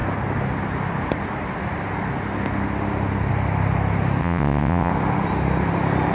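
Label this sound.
engine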